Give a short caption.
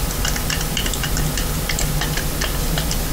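Precision screwdriver turning a small M3 socket screw into a 3D-printed plastic bracket.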